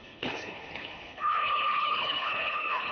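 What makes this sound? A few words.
tennis player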